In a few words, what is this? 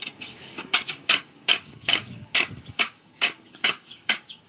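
shovel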